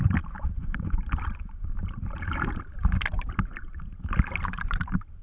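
Lake water splashing and sloshing against a camera held at the surface, in irregular splashes with sharp little slaps and a low rumble of water moving against the housing.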